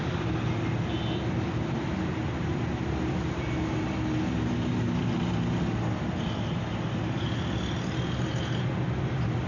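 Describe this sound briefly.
A steady low rumble that holds level throughout, with a few faint ticks over it.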